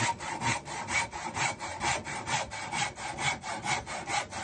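Handsaw crosscutting a turned wooden furniture leg, in quick, even back-and-forth strokes, about four a second.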